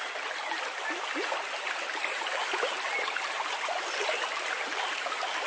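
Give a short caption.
Shallow snowmelt stream trickling and gurgling steadily over grass.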